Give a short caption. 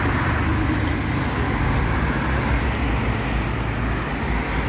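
Road traffic.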